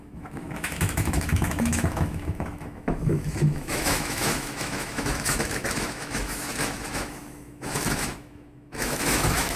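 A small dog's paws scrabbling and scratching rapidly on a fabric bed cover as it digs and rubs itself dry after a bath, a dense run of irregular scratches and thumps with a pause of about a second some seven and a half seconds in before it starts again.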